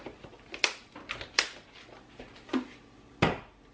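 Kitchen containers and utensils handled on a counter: several light clicks and knocks, then a heavier thump about three and a half seconds in.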